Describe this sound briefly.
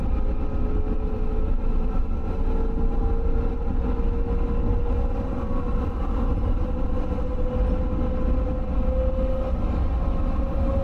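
JR West 221 series electric train accelerating. The traction motor whine glides steadily upward in pitch over a constant rumble of wheels on rail.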